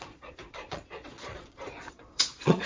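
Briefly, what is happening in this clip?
Japanese spitz panting.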